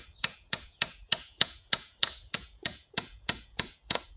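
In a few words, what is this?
wood striking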